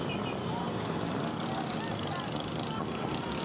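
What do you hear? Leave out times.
A large group of small motorcycles and cars running together at low speed, a dense steady engine and road noise, with many voices shouting over it.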